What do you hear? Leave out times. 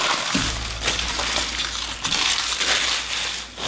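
Foil trading-card pack wrappers (2019 Panini Elite Extra Edition) being torn open and crinkled by hand, in repeated bursts of rustling with short quiet gaps, as the cards are pulled out and handled.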